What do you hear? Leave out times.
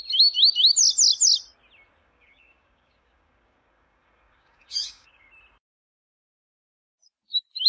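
Double-collared seedeater (coleiro) singing.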